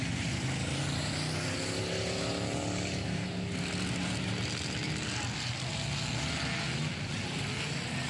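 Engines of several racing trucks running hard on a speedway track, overlapping, with the pitch rising twice as trucks accelerate.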